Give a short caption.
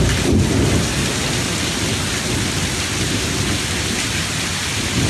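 Rain falling steadily in a thunderstorm, with rolls of thunder rumbling several times.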